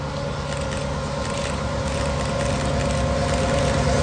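An approaching train led by a diesel locomotive, its engine rumbling and growing steadily louder as it nears.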